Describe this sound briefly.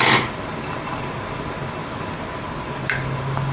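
Sparse light clicks and taps of wooden chopsticks and fingers against a clear bowl as orange slime is stirred and handled.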